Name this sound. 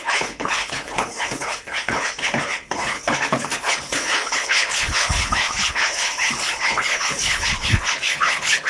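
spoon stirring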